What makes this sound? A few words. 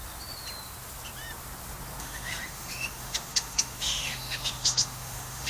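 songbird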